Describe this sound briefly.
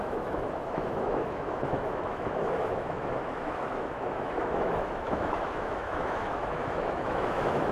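Steady rush of water and wind aboard a Tornado racing catamaran under sail.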